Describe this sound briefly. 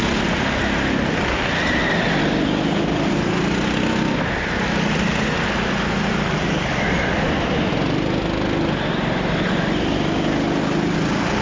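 A Rimo rental kart's 13 hp four-stroke single-cylinder engine running hard through a lap.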